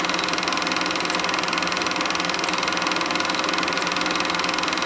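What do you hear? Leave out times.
Super 8 film projector running with a steady mechanical whir.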